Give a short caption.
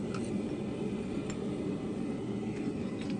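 Steady hissing roar of a propane forge burner.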